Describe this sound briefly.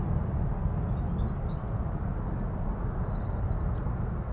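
Boeing 787 airliner's jet engines during approach, touchdown and rollout.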